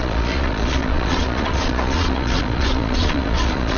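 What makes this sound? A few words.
ratchet wrench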